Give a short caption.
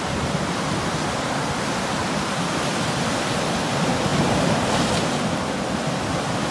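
Sea surf breaking and washing along a shore: a steady rushing roar of waves.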